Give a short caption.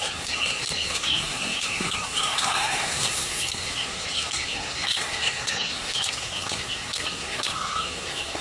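Chickens clucking in the background, with runs of high, rapid chirps and a few short rising calls, and scattered faint clicks throughout.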